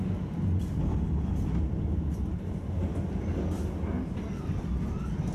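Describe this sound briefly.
Steady low rumble of a tram running, heard from inside the car, with a few faint clicks over it.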